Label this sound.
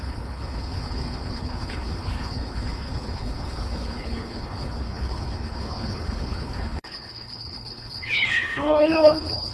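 cat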